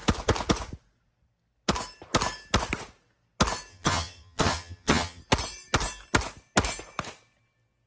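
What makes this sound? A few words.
pistol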